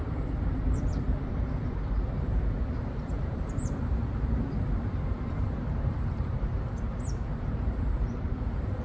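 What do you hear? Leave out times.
Outdoor ambience: a steady low rumble throughout, with a dozen or so brief, high, downward chirps from small birds scattered through it.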